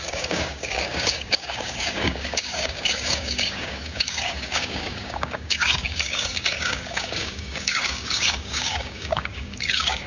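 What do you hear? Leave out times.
A hand scraping and grabbing soft, fluffy freezer frost grown from a humidifier, making a dense, irregular crunching and crackling.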